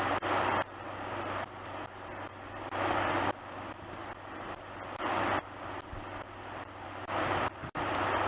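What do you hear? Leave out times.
Steady rushing noise over a constant low hum, picked up by an outdoor security camera's microphone.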